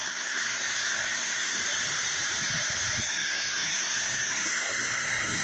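Toy electric train running on three-rail tinplate track: a steady whirring rush of the motor and wheels on the metal rails, with a few faint low knocks.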